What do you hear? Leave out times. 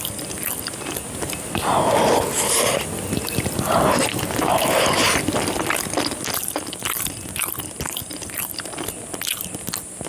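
Close-miked biting and chewing of a Korean fried chicken drumstick, with many sharp, crisp crunches.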